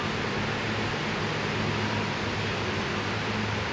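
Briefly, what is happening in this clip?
Steady open-air background noise, an even hiss with a low hum underneath and no distinct events.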